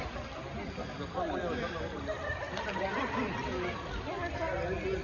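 Indistinct voices of several people talking and calling out across the water, none of it clear enough to make out.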